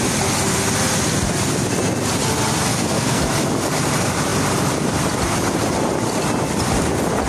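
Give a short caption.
Steady wind rushing over the microphone of a motorcycle on the move, with the bike's engine running underneath.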